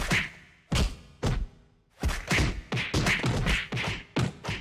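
A rapid series of punching hits, about a dozen sharp whacks, each with a short swishing tail, some in quick pairs, with a brief pause about two seconds in.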